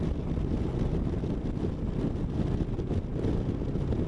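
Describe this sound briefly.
Steady low rumble of a V-twin cruiser motorcycle's engine mixed with wind rush at highway speed, picked up by a camera mounted on the bike.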